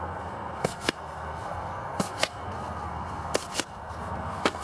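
Extreme pogo stick bouncing: a pair of sharp clicks with each jump, about every 1.3 seconds, over a steady hiss. Near the end comes a quicker cluster of clicks as the rider loses control and bails.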